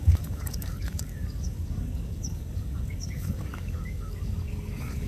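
Outdoor ambience with a steady low rumble, a single knock about a third of a second in, and a few short high chirps from a small bird spaced a little under a second apart.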